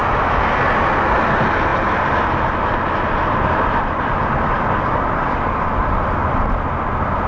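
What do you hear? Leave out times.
Steady tyre and road noise of a car cruising on a highway, with a low engine hum underneath.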